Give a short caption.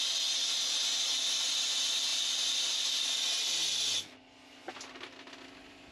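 Compressed air hissing loudly and steadily out through an RV shower valve as the water line is blown out for winterizing.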